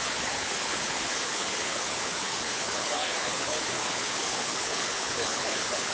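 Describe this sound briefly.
Rushing floodwater from an overflowing river, a steady, even rush of flowing water.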